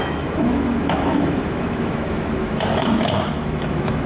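Metal clinks and knocks of an espresso machine's portafilter being fitted up into the group head. A sharp clink comes at the start, another about a second in, and a quick run of three clinks around three seconds in.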